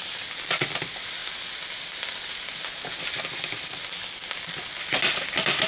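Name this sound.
frying pan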